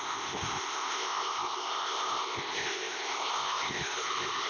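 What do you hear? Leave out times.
Small quadcopter's motors and propellers whining in flight. The pitch keeps wavering up and down as the throttle is corrected against the wind.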